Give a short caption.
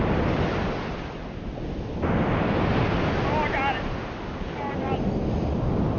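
Surf breaking on a sandy beach, a steady rushing wash of waves with wind buffeting the microphone.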